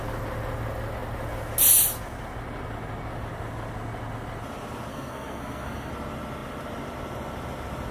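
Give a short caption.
Live-fire aircraft firefighting drill: a steady low engine-like hum.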